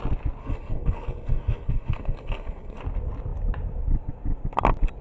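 Metal spoon stirring a sticky mix of oat flakes, chocolate spread and honey in a plastic tub: irregular scraping and clicking against the sides, with a sharper knock about four and a half seconds in.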